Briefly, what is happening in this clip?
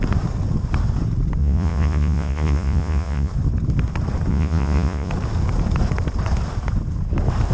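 Wind buffeting the microphone during a fast downhill run, mixed with the hiss and scrape of edges sliding on groomed snow.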